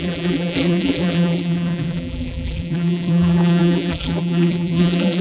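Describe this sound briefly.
Side-by-side UTV engine revved up and down again and again as it works its way through a rock-crawling obstacle.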